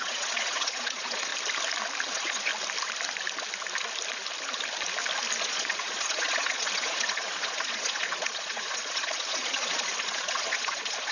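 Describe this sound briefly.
Steady rushing of running water, like a stream, keeping an even level with no breaks.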